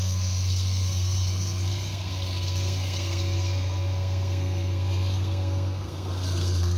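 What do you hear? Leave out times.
Kobelco hydraulic excavator's diesel engine running steadily, a loud low hum with faint whining tones over it.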